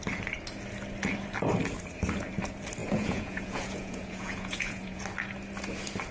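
Soft, irregular wet squishing and small clicks of fingers breaking up and dissolving sourdough starter in water in a well of flour, over a faint steady hum.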